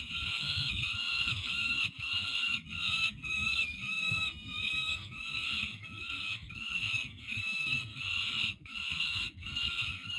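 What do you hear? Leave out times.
Peregrine falcon chicks begging for food.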